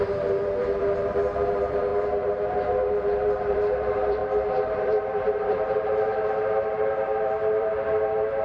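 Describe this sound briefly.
R class Hudson steam locomotive's whistle held on continuously, several tones sounding together with a slight waver in pitch, over the low rumble of the moving train.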